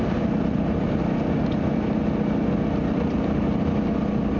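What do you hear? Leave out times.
Lamborghini Gallardo's V10 engine running steadily at cruise, heard from inside the cabin, over tyre noise on a wet road and the windshield wipers sweeping.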